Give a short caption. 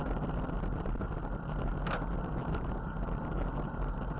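Wind buffeting the microphone of a bicycle-mounted camera, with road noise, as the bike rolls along a road.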